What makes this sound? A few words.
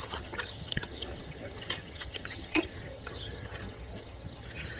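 cricket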